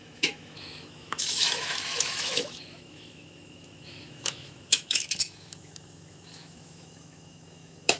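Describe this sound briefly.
Kitchen prep sounds.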